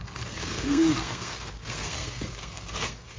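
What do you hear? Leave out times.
Plastic carrier bag and newspaper wrapping crinkling and rustling as they are handled to unpack a clay pot.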